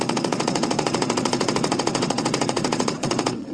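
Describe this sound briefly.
Tippmann paintball marker firing from the turret: a few single shots.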